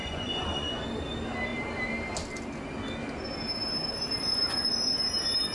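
A train rumbling along the rails, its steel wheels squealing against them in several high-pitched squeals that come and go. Two sharp clicks stand out in the middle.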